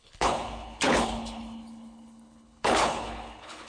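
Revolver fired four times in an indoor shooting range, each shot echoing and dying away. The second shot follows quickly after the first, then there is a pause, and the last two come about a second apart.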